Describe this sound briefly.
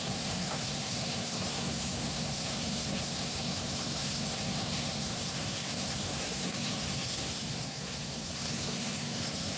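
Breaded chicken pieces deep-frying in hot oil in a pan, a steady hissing sizzle.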